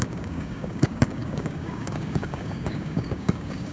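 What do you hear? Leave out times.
Irregular sharp thuds of footballs being kicked on a grass training pitch, about a dozen.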